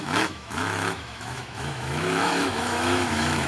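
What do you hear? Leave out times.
LumberJack monster truck's engine revving hard again and again.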